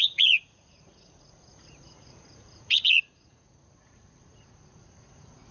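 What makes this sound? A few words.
bulbul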